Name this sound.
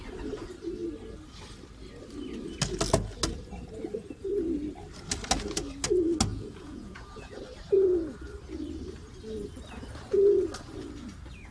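pigeon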